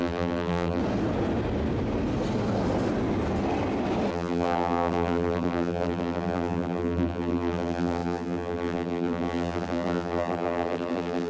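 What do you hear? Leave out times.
Freight train cars rolling past at steady speed: a continuous rumble of steel wheels on rail with clickety-clack over the rail joints.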